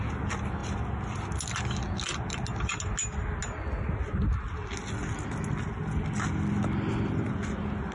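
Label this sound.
gate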